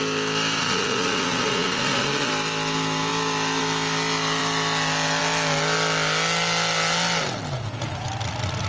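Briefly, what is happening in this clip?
Small-block V8 of a 4x4 pulling truck, with open vertical exhaust stacks, running at full throttle under load with a steady high pitch as it drags the sled.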